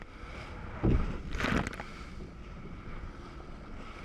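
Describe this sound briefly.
Sailboat driving through a rough sea.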